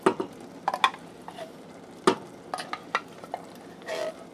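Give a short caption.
A wooden spoon knocking and scraping in a saucepan as condensed cream of chicken soup is worked into sautéed mushrooms and onions, with a faint sizzle from the pan. The knocks come irregularly.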